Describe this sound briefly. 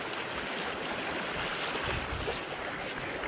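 Steady rushing of sea water washing around a tetrapod breakwater, mixed with wind.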